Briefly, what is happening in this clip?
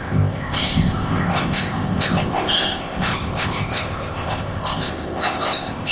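Flameback woodpecker bathing in a small water container: short splashes and wing flutters.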